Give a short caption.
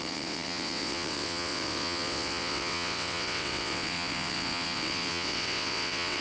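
Scania DC9 five-cylinder 9-litre diesel bus engine idling steadily, with a constant high whine over the engine note.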